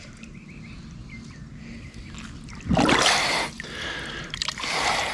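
Water splashing: a short, loud splash about three seconds in, then softer sloshing a second or so later, over faint background hiss.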